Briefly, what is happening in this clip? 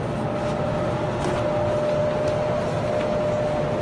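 A steady machine hum with one constant whining tone, and a few faint knocks.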